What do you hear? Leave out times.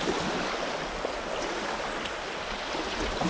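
Shallow river rapids rushing and splashing around a kayak's hull as it runs downstream.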